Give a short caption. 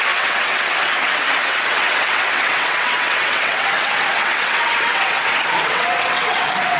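A large audience in a big hall applauding steadily, with a few cheering voices calling out over the clapping.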